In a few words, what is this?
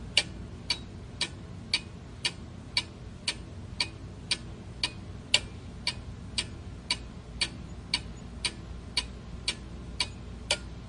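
ticking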